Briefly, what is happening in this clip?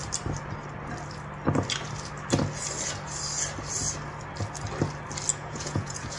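Close-up eating sounds.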